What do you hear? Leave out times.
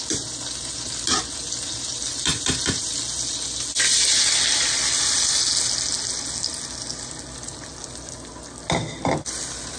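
Egg omelette with spinach and tomato sizzling in a frying pan.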